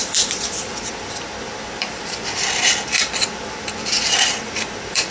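Metal knife blade scraping at the thermal pad on top of the SGI Octane's Crossbow chip: a few short scrapes mixed with sharp ticks of the blade on the chip and board.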